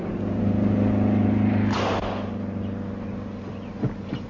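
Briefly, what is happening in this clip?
1940s cars driving on a street.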